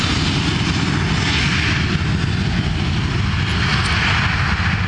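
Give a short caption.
KLM Boeing 737 jet engines at takeoff power, a loud steady rumble through the takeoff roll and lift-off.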